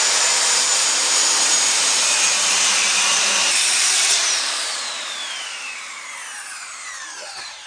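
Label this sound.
circular saw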